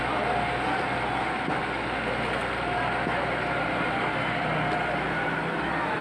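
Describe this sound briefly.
Demolition-site noise: a steady machinery drone under background voices, with scattered sharp knocks.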